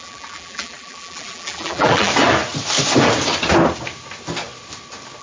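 Kitchen handling noises: a cluster of rustles and knocks about two seconds in, lasting a couple of seconds, then a few faint taps.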